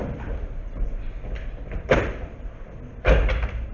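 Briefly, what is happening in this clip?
Four dull thumps on a wooden stage floor as cardboard stage boxes are moved and set down.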